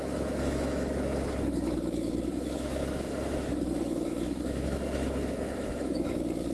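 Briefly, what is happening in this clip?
CAT D8 bulldozer's diesel engine running steadily.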